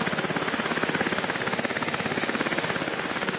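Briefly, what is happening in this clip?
MH-60 Jayhawk helicopter's rotor beating in a rapid, even chop over a loud rushing noise.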